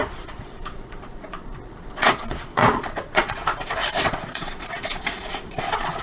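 A 2018-19 Upper Deck SP Game Used hockey card box being torn open by hand, with the wrapper and cardboard tearing and rustling in irregular clicks and scrapes. A sharp snap about two and a half seconds in is the loudest sound.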